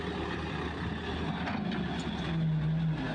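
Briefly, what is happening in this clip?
Diesel engines of a Hitachi hydraulic excavator and dump trucks running, a loud continuous engine drone that swells now and then.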